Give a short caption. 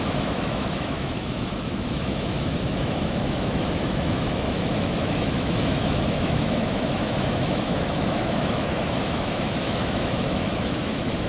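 Ocean surf.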